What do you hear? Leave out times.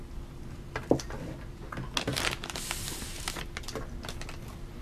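A toddler eating at a high chair: scattered light clicks and taps of a small fork and fingers on a plastic tray and plate, with a couple of short crinkly rustles.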